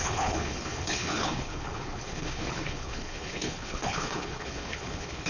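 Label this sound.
stirring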